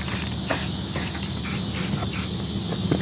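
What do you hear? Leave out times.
Aerosol spray-paint can spraying in many short hissing bursts.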